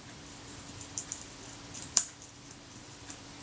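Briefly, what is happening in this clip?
A scalpel blade prying the leatherette covering off a Kodak Retina Reflex IV's metal body gives a run of small crackles and clicks, with three sharper snaps. This is the brittle old glue layer breaking away from the body.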